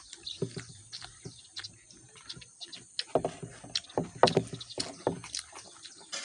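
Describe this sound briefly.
Eating sounds of a boy eating rice by hand from an enamel plate: chewing and mouth smacks with scattered small clicks.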